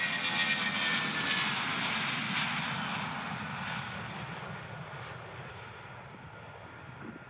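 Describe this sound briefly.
Airbus A320-232's twin IAE V2500 turbofans at takeoff thrust as the jet rolls past on its takeoff run.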